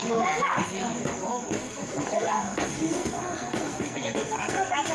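Voices of spectators and players calling out at a softball game, loudest about half a second in, with a few short sharp clicks scattered through the middle.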